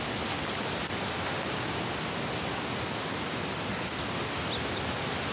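Steady hiss of wind buffeting the microphone, with a few faint ticks.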